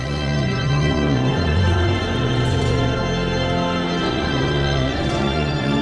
Fragment of a mass in de Cathédrale de Notre Dame (4). Binaural recording.